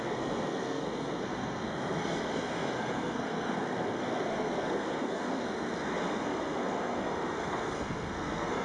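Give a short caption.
Container freight train's loaded flat wagons passing close by at speed: steady, loud noise of wheels running on the rails, with no let-up.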